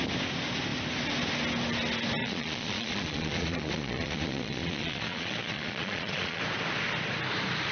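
Motorboat under way: its engine running steadily under heavy wind noise on the microphone and the rush of water past the hull.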